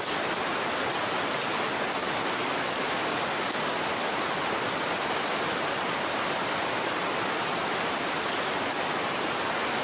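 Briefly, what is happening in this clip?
Steady rain falling on a window: an even hiss with scattered sharper taps of individual drops.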